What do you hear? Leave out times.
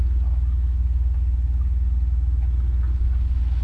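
Fournier RF5 motor glider's flat-four piston engine and propeller running close by.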